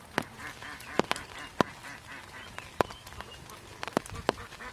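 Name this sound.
duck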